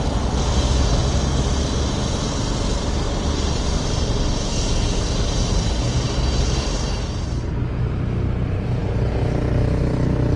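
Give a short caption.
Heavy diesel traffic: a loaded Mack Granite tandem dump truck drives past.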